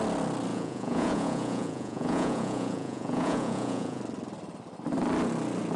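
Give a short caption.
Royal Enfield Bullet's single-cylinder engine revved through an original Red Rooster aftermarket silencer.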